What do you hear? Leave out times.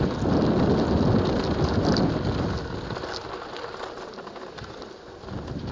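Wind rushing over a helmet-mounted camera's microphone together with mountain bike tyres rolling and crunching over sand and loose gravel.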